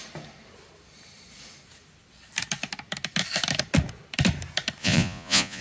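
A quick, irregular run of sharp clicks and taps from hand tools, with a few heavier knocks among them. It starts about two and a half seconds in and stops shortly before the end.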